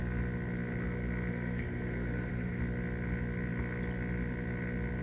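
Steady hum of reef aquarium equipment such as pumps, made of several steady tones that hold unchanged throughout.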